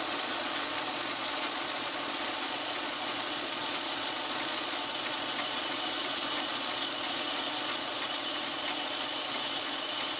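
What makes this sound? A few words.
lathe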